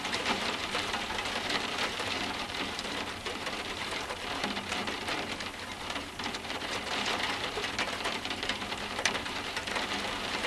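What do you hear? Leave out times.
Steady soft rain with many small drops tapping on window glass, even and unbroken throughout.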